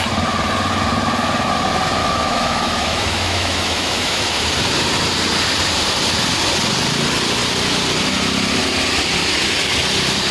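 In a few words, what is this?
auto-rickshaw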